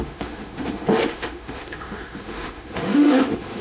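A fabric-covered makeup train case being handled and opened, with rustling and a sharp knock about a second in and another click near the end.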